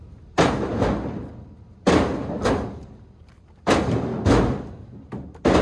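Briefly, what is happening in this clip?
Split firewood pieces tossed onto a flatbed trailer, each landing with a sharp wooden knock.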